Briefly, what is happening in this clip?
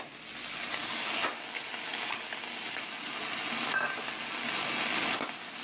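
Bacon sizzling in a frying pan.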